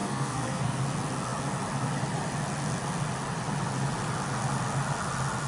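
Steady low motor hum over a constant background hiss; the hum fades near the end.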